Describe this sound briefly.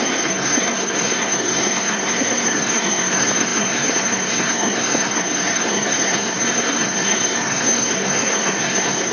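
1982 Heidelberg SORMZ two-colour sheet-fed offset press running a print job.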